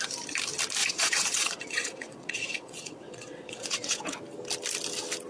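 Plastic bird-feed packet crinkling and rustling as it is squeezed and shaken to pour feed through a small funnel: quick runs of sharp rustles and ticks, busiest at the start and again near the end, with a quieter pause in the middle.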